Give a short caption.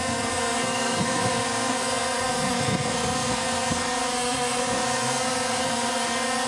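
DJI Phantom quadcopter with T-Motor MN2214 920KV brushless motors hovering.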